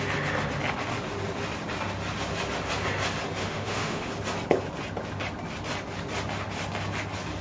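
Shaving brush working soap lather over a shaved scalp: a faint, continuous scratchy rubbing of bristles on skin, with a small sharp tick about four and a half seconds in.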